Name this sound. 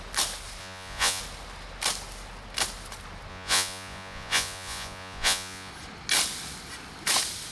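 pole in grass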